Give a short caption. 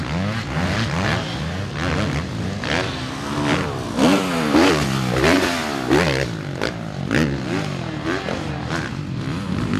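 Motocross bike engines revving hard and easing off again and again as the bikes lap a supercross track and take its jumps.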